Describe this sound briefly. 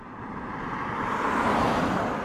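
A car driving past.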